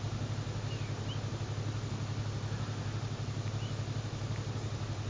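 Yamaha R3's parallel-twin engine idling steadily while the motorcycle stands still, a low even hum with a fast, regular pulse.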